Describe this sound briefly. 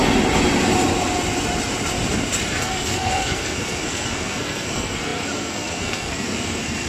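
Electric freight trains passing through a station.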